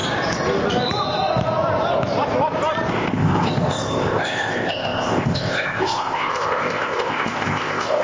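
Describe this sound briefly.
Live gym sound from a basketball game: a ball bouncing on the hardwood court among indistinct voices of players and spectators, echoing in a large gym.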